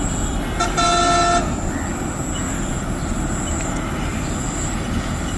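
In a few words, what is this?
horn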